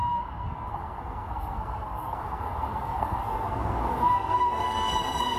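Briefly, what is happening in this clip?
A run of cut-together clips of electric trains passing at speed: locomotive horns sounding repeatedly, the first from an FS E.402 electric locomotive, with several long blasts dropping in pitch as the train goes by. Under the horns come the rumble and rattle of the passing coaches and freight wagons.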